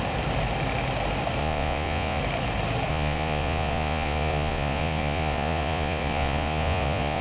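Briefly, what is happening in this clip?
Steady, unchanging rush of moving air with a faint low hum underneath.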